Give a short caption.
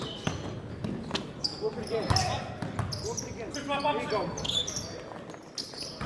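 A basketball bouncing on a hardwood gym floor as players dribble, with people's voices calling out through the play, echoing in the gymnasium.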